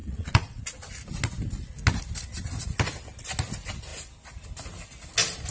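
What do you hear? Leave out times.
A basketball is dribbled on an outdoor concrete court: sharp, irregularly spaced thuds mixed with players' footsteps.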